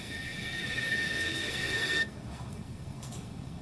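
A faint, steady high-pitched whine played back through a phone's speaker, cutting off suddenly a little after two seconds in, over a low background rumble.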